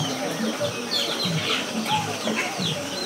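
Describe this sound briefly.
Farmyard ambience: hens clucking, with small birds chirping in short rising calls.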